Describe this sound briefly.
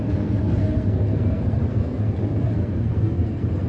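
Metro train running on the elevated viaduct overhead.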